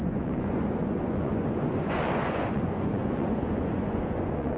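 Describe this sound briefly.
Freefall airflow rushing over the microphone of a helmet-mounted camera during a wingsuit flight: a steady, heavy wind noise that buffets the microphone throughout.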